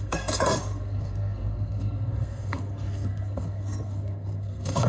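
Chef's knife cutting Brussels sprouts on a wooden chopping board: two or three sharp chops in the first second, a faint one midway and a louder one near the end, over a steady low hum.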